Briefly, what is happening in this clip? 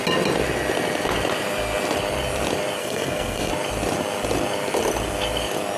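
Electric hand mixer running steadily as its beaters cream butter with powdered and brown sugar in a glass bowl.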